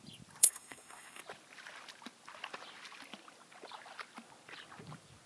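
A dog wading about in shallow pond water, with faint, irregular sloshing and splashing. One sharp click about half a second in is the loudest sound.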